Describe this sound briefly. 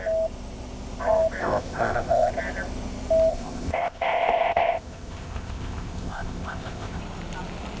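Police radio traffic: voices coming through a radio, thin and narrow-sounding.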